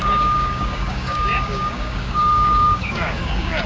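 A vehicle's reversing alarm beeping three times, about a second apart, each beep a steady tone about half a second long, over a low engine hum.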